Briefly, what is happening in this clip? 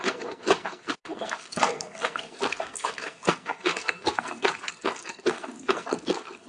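Instant ramen noodles being slurped and chewed close to the microphone.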